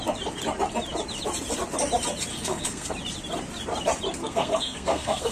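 Desi hens clucking softly as they feed, in many short, scattered clucks.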